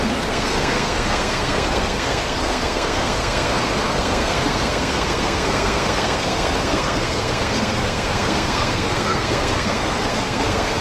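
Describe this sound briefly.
Steady rush of running water, an even hiss that does not change.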